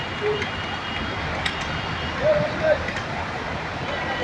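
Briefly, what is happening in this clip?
Busy city street traffic heard from a rickshaw in slow traffic: a steady traffic din with scattered short vehicle horns.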